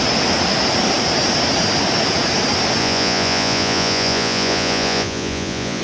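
Rainforest river running over shallow rapids, a steady rush of water, with a steady high insect buzz over it. About five seconds in, both give way abruptly to a quieter wash of water.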